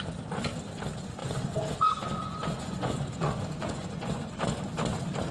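A 1940 Ruston & Hornsby narrow-gauge locomotive's engine running at low speed as the loco creeps along the track, with irregular clicks and clanks throughout. A brief high tone about two seconds in is the loudest sound.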